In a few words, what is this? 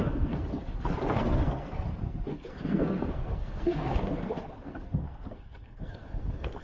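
kayak paddle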